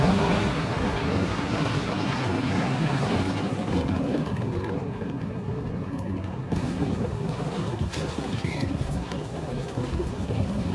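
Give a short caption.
Heavy vehicle engine idling steadily with a low, even rumble, heard close up.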